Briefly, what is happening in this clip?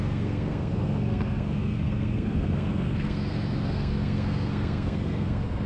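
2007 Harley-Davidson Sportster 883 Custom's air-cooled V-twin engine running steadily while the motorcycle cruises along the road, heard from the rider's helmet.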